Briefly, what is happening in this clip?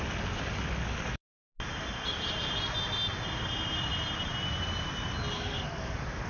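Steady noise of road traffic with vehicles pushing through floodwater on a waterlogged road.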